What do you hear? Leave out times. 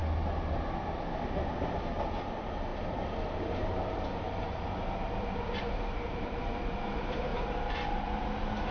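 JR East E231 series 800-subseries electric train heard from inside a motor car: the Mitsubishi IGBT VVVF inverter and traction motors whining over steady wheel-on-rail rolling noise as the train runs.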